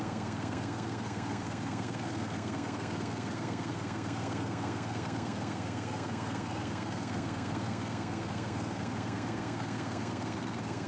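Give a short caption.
International Harvester Cub Cadet garden tractor's engine running steadily at an even speed.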